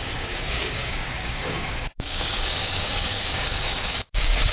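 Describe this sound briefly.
Oat-coated chicken pieces deep-frying in hot oil, sizzling steadily.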